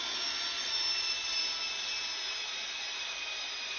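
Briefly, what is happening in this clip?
Electric paddle-mixer drill running steadily with a motor whine, stirring sand aggregate into liquid epoxy to make cove mortar in a plastic bucket.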